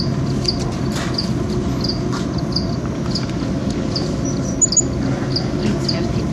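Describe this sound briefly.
Steady low background hum.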